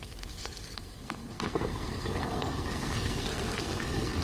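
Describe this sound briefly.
Chicken feet curry boiling in a kadhai, a steady bubbling.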